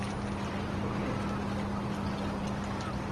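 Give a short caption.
Calm harbour ambience.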